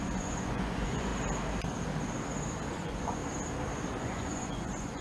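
Insects trilling: a thin, high-pitched buzz that swells in regular pulses, over faint outdoor background noise.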